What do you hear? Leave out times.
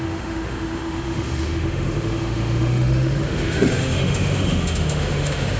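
Road vehicles moving off.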